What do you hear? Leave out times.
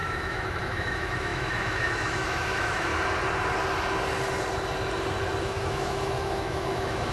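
Union Pacific diesel-electric locomotives hauling a freight train, approaching and passing.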